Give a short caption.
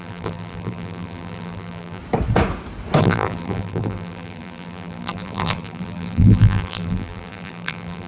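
Metal engine parts and small bolts clinking and knocking against an aluminium motorcycle crankcase and the workbench as the engine is reassembled.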